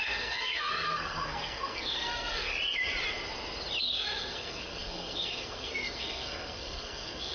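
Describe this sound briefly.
Outdoor nature ambience.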